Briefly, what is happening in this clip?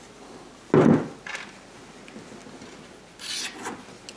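Hand screwdriver driving screws into a plastic speaker enclosure: faint rubbing and small clicks.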